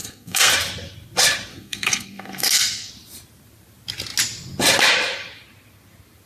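Thin Colorbond sheet-steel box gutter being cut with tin snips and worked by hand: a series of about six sharp metallic snaps, each with a brief rattling ring of the sheet.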